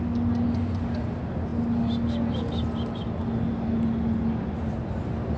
Soundscapes > Urban
Woman feeding squirrels
Woman calling squirrels to give them peanuts
woman, park, walk, recording, field